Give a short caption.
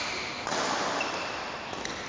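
Badminton rally.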